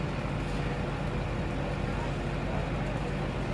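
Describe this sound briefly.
Asphalt paver's diesel engine running steadily.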